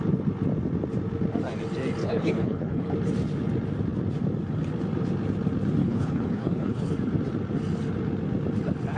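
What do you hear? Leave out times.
Boat engine running steadily, a low, even hum.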